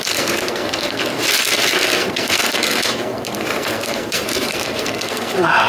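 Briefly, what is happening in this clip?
A wooden stick scraping and prying stiff, half-set melted polyethylene out of a metal can, with the paper liner of a wooden mold crinkling in irregular bursts as the plastic is pressed into it.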